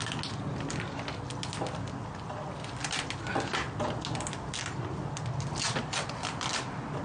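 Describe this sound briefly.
Plastic guttering fittings clicking and creaking as they are handled and worked into place at the gutter outlet: a string of irregular clicks and knocks.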